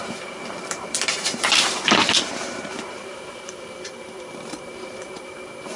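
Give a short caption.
Paper pages of a printed instruction booklet being turned and rustled by hand, in two bouts.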